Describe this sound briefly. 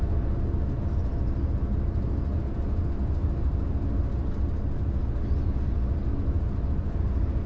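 A car ferry's engines running, heard from the open deck: a steady low drone with a hum of several steady tones that does not change, as the ship moves slowly close to the harbour.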